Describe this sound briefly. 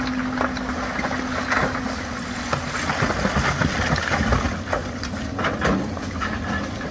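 Hydraulic tracked excavator's diesel engine running under load as the bucket digs into and shifts a pile of broken slate rock, with stones scraping and clattering against the steel bucket.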